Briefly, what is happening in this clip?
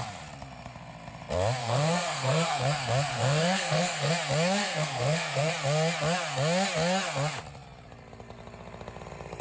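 Two-stroke chainsaw cutting into the trunk of a cracked spruce being felled.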